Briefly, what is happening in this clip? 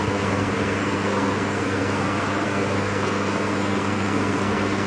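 Steady machine hum of a running plasma treatment setup, a low even drone with a noisy wash over it.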